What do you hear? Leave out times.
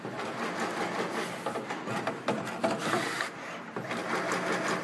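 Automatic double-ended flat ribbon cable crimping machine running: a busy, continuous clatter of sharp mechanical clicks and knocks over a steady machine hum.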